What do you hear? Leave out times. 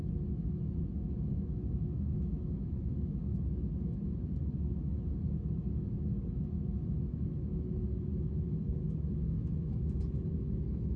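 Steady low rumble with a faint hum inside an Airbus A321's cabin as it taxis to its parking position after landing.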